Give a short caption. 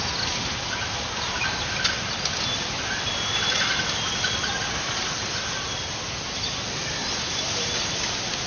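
Birds calling.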